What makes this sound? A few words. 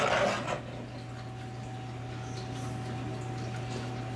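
garlic press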